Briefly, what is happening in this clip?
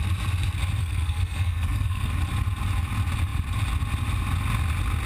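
Cruiser motorcycle engine running steadily at road speed, with a continuous low rumble of engine and wind noise.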